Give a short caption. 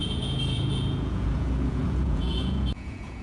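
Low, steady engine-like rumble, like a motor vehicle running, with a few short high tones over it.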